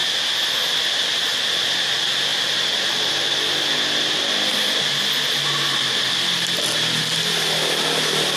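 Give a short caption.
Steady, high-pitched drone of insects, holding two even tones throughout.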